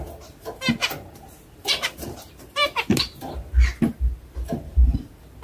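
Small cage finches giving short nasal calls, roughly one a second, with a few soft low knocks of the camera being handled against the nest box in the second half.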